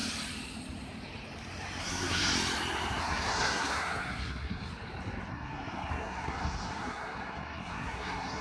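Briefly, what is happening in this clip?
Road traffic on a multi-lane road.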